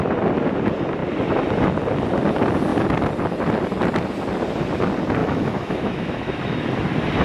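Airbus A300-600F freighter on final approach, its twin turbofan engines making a steady noise, heavily mixed with wind buffeting the microphone.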